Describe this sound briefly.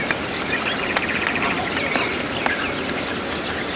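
Lakeshore ambience.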